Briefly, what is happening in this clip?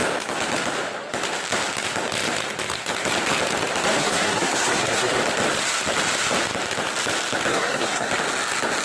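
A 138-shot fireworks cake firing in rapid succession: a loud, unbroken run of shots launching and bursting overhead.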